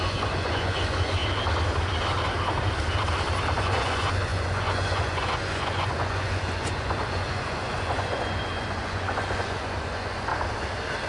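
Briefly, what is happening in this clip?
Double-stack intermodal freight cars of a Norfolk Southern train rolling past, a steady rumble of steel wheels running over the rails.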